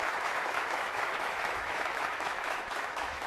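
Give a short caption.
Audience applauding.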